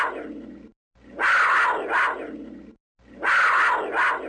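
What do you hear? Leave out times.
A panther's harsh snarling call.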